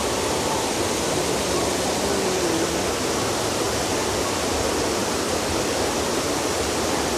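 Steady rush of water from a waterfall and a stream pouring over rocks, an even hiss without a break.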